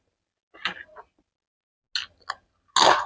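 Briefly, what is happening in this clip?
Close-miked eating sounds of a person chewing a hand-fed mouthful of rice and fried egg.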